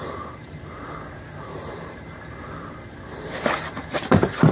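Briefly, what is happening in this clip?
Soft breathing close to the microphone.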